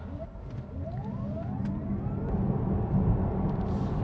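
A 2024 VinFast VF8 Plus, a dual-motor electric SUV, accelerating hard from a standstill at full throttle, heard from inside the cabin. A faint motor whine rises in pitch over the first couple of seconds while road and wind noise grows steadily louder.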